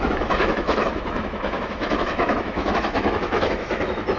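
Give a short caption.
Steam locomotive working hard at the head of a passing train: a continuous loud exhaust with short clatters from the wheels and rail joints as the train rolls by.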